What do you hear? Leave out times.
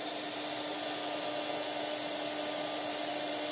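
ATC CNC router spindle running steadily with a constant whine while its engraving bit cuts letters into a wooden board.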